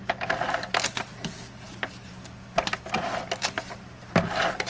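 Handheld adhesive tape runner pressed and dragged across cardstock, giving short bursts of ratcheting clicks and rasps: a cluster about half a second in, then more from about two and a half seconds in.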